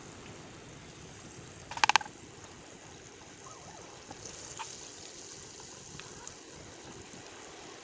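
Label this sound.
frying pan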